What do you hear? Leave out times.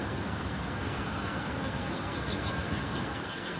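Amtrak GE Genesis diesel locomotives idling at a station stop.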